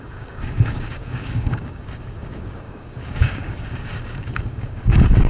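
Steady wind and water noise with a few small knocks, then a louder low rumbling bump of about half a second near the end, from the camera being handled and moved.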